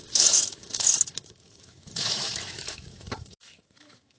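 Short bursts of clattering, clinking and hissing from food being stirred in a metal wok over a wood fire, each cut off abruptly.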